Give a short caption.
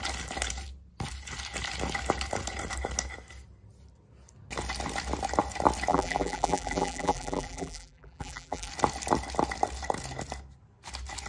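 A pestle grinding a thick, wet paste of almonds, spices and milk in a mortar: runs of quick, wet rubbing strokes with short pauses between them. The paste is still thick, with only a little milk added, as in the early part of the grinding.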